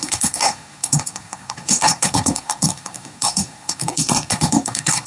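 Typing on a computer keyboard: quick runs of key clicks, broken by a few brief pauses.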